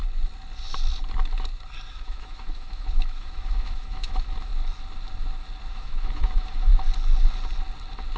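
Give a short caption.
Heavy wind buffeting on the microphone and tyres rolling over a dirt trail as a mountain bike descends at speed, with a few brief knocks and rattles from the bike over bumps.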